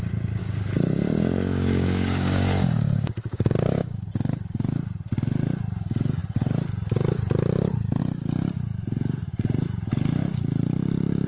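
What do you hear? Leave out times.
Kawasaki pit bike engine being ridden hard.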